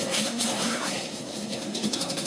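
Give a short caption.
Two people brushing their teeth with manual toothbrushes: a quick, uneven run of scrubbing strokes.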